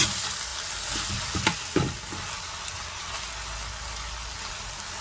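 Corned beef with herbs and seasoning sizzling as it fries in vegetable oil in a hot pot, with a steady hiss. It is being stirred, and the utensil knocks against the pot at the start and twice at about two seconds in.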